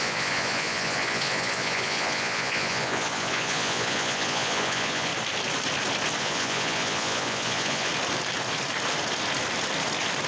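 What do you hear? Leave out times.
Heavy rain falling steadily on a corrugated roof and running off its edge in streams: a constant, even hiss.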